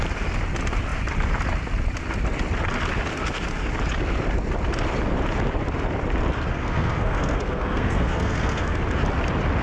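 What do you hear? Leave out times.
Mountain bike descending a rocky trail at speed: steady wind rush on the microphone over a dense crackle of tyres on rock and the bike rattling.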